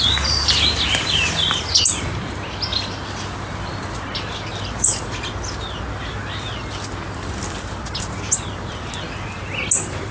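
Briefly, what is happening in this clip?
Many small aviary birds, a mix of finches and softbills, chirping and twittering.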